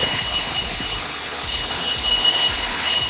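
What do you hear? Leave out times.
Milwaukee M18 FUEL cordless leaf blower running, a steady high-pitched motor whine over rushing air as it blows dry leaves along the ground.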